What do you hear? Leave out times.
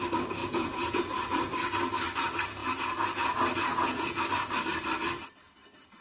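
Stiff red bristle brush scrubbing dirt and corrosion off an antique brass bed warmer's lid and handle in quick back-and-forth strokes.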